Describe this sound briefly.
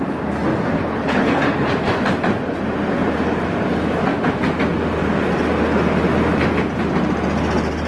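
Track-laying work train rolling slowly on rails, its engine running with a steady low hum under irregular clanks and rattles from the sleeper-laden wagons and the gantry crane riding on them.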